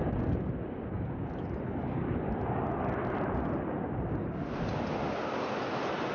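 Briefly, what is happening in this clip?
Loud, steady jet engine noise from a Boeing 737-200's Pratt & Whitney JT8D low-bypass turbofans at takeoff power as it rolls down the runway and lifts off.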